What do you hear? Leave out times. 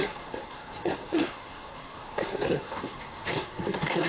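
Small hacksaw cutting a small metal part clamped in a vise: back-and-forth sawing strokes in short spurts with pauses.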